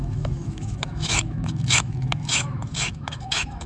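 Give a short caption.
A small metal blade scraping and shaving a dry, crumbly bar held in the hand: short gritty scraping strokes.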